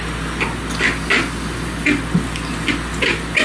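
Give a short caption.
Forks shredding cooked chicken thighs.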